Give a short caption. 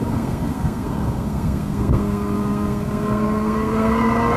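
2013 Porsche Boxster S (981) flat-six engine heard from inside the cabin, holding a steady note.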